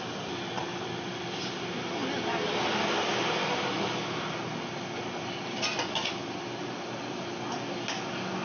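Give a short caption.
Food-stall kitchen clatter: scattered knocks and clinks of a cleaver on a wooden block, and a metal strainer and plates against steel pots, as greens are blanched and served.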